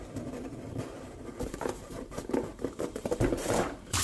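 Hands handling a rigid black cardboard box as its lid is slid off, with faint scraping, rubbing and small taps. A louder, sharper knock comes near the end.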